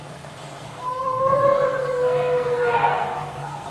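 A recorded long wailing vocalization, which the presenter takes for a Sasquatch calling at a distance, played back over a lecture-hall sound system. It starts about a second in and is held for about two and a half seconds, its pitch falling slightly before it swells once more near the end.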